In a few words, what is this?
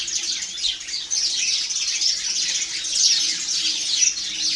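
sparrow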